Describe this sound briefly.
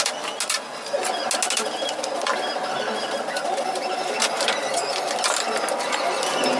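Metal bar clamps and F-clamps clicking, rattling and knocking as they are handled, fitted and tightened onto a wooden strip along a metal table edge. The sharp clicks come irregularly throughout.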